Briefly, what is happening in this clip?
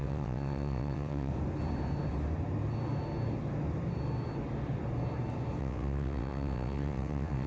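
Alexander Dennis Enviro500 MMC double-decker bus running, its diesel engine and drivetrain heard from inside the cabin as a steady hum.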